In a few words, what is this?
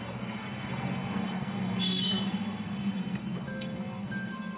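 vehicle engine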